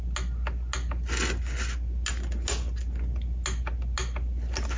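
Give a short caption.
Torque wrench ratcheting and clicking on the thermostat housing bolts as they are rechecked at 108 inch-pounds: irregular sharp clicks.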